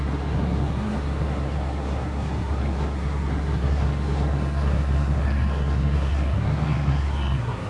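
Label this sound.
boat engine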